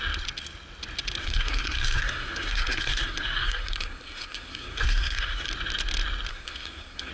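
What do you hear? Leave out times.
Mountain bike riding fast down a dirt jump line, heard from a camera mounted on its handlebars: tyres on packed dirt, the bike rattling, and a high buzz that comes and goes in stretches. Wind on the microphone gives repeated low rumbling surges, with scattered sharp knocks from the bumps.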